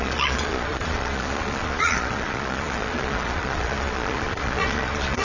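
Background ambience: a steady low rumble and hiss with a faint steady hum. It is broken by two short, high animal calls, one about half a second in and one about two seconds in.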